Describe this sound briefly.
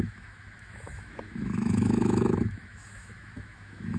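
A Dragon Li (Li Hua) tabby cat purring close to the microphone while being stroked.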